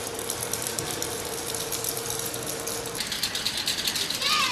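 Thin wooden sticks scraped and rattled rapidly against a ribbed wall, a fast dense run of clicks that gets louder after about three seconds. A short falling squeal sounds near the end.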